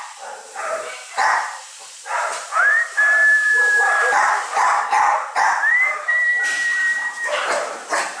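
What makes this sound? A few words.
puppy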